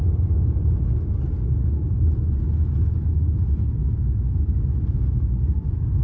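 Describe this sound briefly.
Boeing 787-8 airliner rolling out on the runway just after touchdown, heard inside the cabin: a loud, steady low rumble of engines, wheels and rushing air as the jet slows with its spoilers up.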